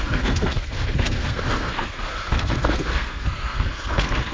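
Mountain bike rolling fast down a rough, rocky dirt trail: tyres on loose dirt and stones and the bike rattling over bumps, with many sharp knocks over a low rumble of wind noise on the microphone.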